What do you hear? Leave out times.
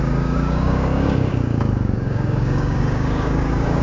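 Royal Enfield Classic 350's single-cylinder engine.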